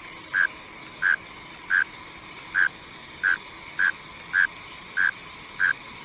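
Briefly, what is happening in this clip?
Mole cricket calling.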